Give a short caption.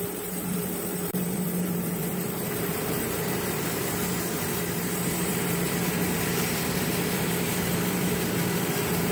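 Grizzly G0513X2BF 17-inch bandsaw running steadily, its 1-inch, 2/3 TPI bimetal blade resawing a spalted box elder log: a constant motor hum under the hiss of the coarse blade cutting.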